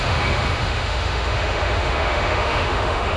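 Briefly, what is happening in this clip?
A car driving slowly through town traffic: a steady low rumble of road and wind noise.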